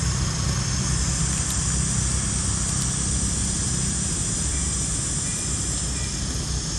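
Steady insect chorus, a high, even buzz with no breaks, over a low background rumble.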